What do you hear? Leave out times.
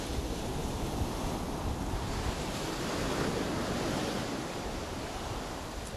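Small waves breaking and washing up a sandy beach.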